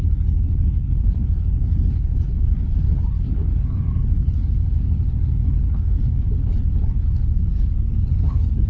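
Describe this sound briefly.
Passenger train running along the track, heard from inside the carriage as a steady low rumble.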